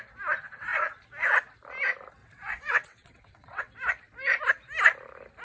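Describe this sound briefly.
A chorus of frogs calling from a duckweed-covered pond.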